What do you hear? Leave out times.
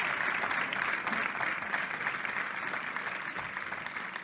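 Audience applauding, dying down gradually.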